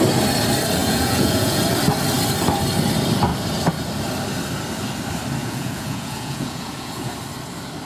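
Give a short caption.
Steam train running slowly on the line, its wheels clacking over the rail joints.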